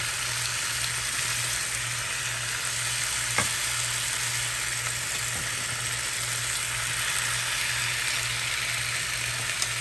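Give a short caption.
Chicken drumsticks sizzling in a quarter cup of hot olive oil on a ridged griddle pan.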